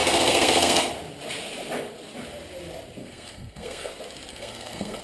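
Airsoft electric gun firing a rapid full-auto burst for about a second, a fast mechanical rattle, followed by a few faint knocks.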